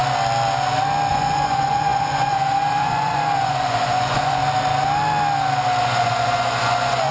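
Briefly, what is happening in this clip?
RC quadcopter's electric motors and propellers whining at close range from a camera mounted on its frame. Several near-equal tones weave slightly up and down as the motors adjust speed in flight.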